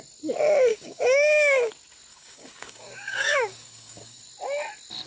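A young child crying out in short wails, about six of them, each rising and then falling in pitch; the loudest comes about one and a half seconds in. Faint, rapid insect chirping starts near the end.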